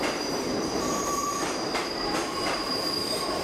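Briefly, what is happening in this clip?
Bombardier R62A subway train rolling through an underground station.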